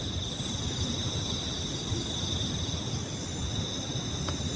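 A faint, steady high-pitched chorus of night insects such as crickets, with a single faint tick about four and a half seconds in.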